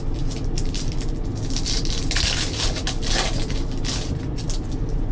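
Trading cards being flipped and handled: a run of light clicks and rustles, busiest about one to two seconds in, with a couple of sharper clicks.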